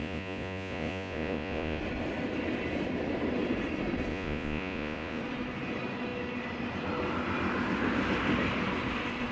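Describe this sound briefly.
Union Pacific freight train passing close at speed.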